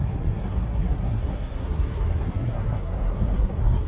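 Wind buffeting the microphone of a camera mounted on the outside of a slowly moving car, a steady low rumble mixed with traffic noise.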